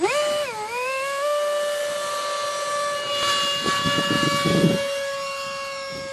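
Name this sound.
ducted fan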